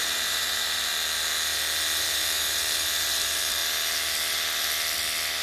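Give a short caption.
TNEIIA 48V cordless pressure washer running without a break, its piston pump and motor giving a buzzing whine, with the hiss of the water jet spraying against a boat's hull.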